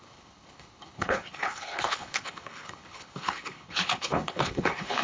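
Pages of a large picture book being turned and the book handled: a run of uneven paper rustles and soft knocks that begins about a second in.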